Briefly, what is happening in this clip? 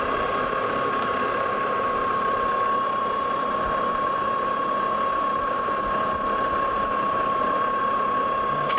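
Lodge & Shipley metal lathe running with its gearing turning, set up for thread cutting. It gives a steady high whine over an even mechanical clatter.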